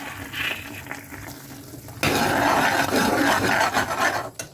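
Metal spoon stirring and scraping thick tomato-onion masala around an aluminium pan, starting suddenly about two seconds in and stopping shortly before the end. Before the stirring, only the faint hiss of the masala simmering in the pan.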